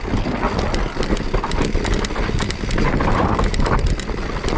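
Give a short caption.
Mountain bike riding fast over a rough dirt trail: a steady rush of tyre and trail noise with many quick clicks and rattles from the bike, and a low rumble of wind on the microphone.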